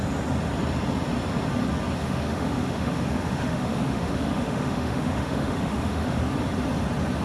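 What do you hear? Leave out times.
Steady cabin noise of an Embraer ERJ-145 regional jet in its climb after takeoff: a dense low rumble of airflow and its two rear-mounted Rolls-Royce AE 3007 turbofans, with a faint high whine held steady above it, heard from inside the cabin.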